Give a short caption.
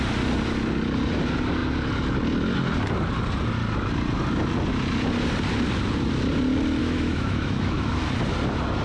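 Single-cylinder four-stroke KTM enduro dirt bike engine running steadily under way, its pitch rising and falling a little with the throttle, over the hiss of tyres and spray on a waterlogged trail.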